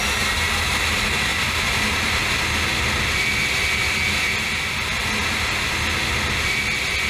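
Military jet engine running on a hush-house test stand: a steady rush of noise with a faint high whine. It drops slightly in level about four and a half seconds in.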